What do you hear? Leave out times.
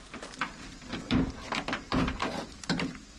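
Plastic clips of a Toyota LandCruiser 78 Series Troop Carrier door card popping and the panel knocking against the steel door as it is pried off with a plastic trim removal tool.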